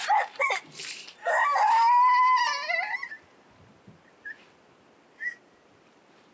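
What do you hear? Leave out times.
A person crying out in anguish: a quick run of short sobbing cries.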